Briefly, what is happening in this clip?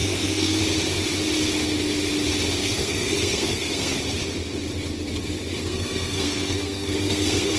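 Wind and road noise rushing over a hood-mounted camera as a 2004 Ford Explorer V8 drives at speed, with the engine's faint hum underneath.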